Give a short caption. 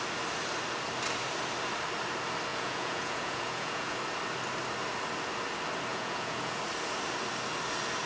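Steady, even background noise of running machinery, with a few faint metal clicks as a chipper blade and Allen key are handled.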